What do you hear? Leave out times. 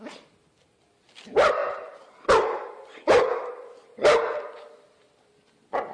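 A dog barking loudly.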